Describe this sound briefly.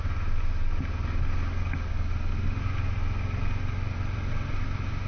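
ATV engine running while the quad is ridden along a muddy trail, its pitch rising and falling with the throttle. Occasional sharp clicks and knocks.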